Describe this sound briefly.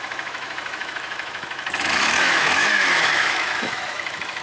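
Honda CBF125R's single-cylinder 125 cc engine idling.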